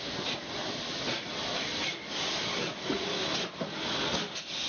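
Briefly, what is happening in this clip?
NSW C38-class steam locomotive 3801 and its train passing close.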